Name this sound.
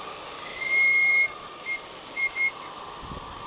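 steam whistle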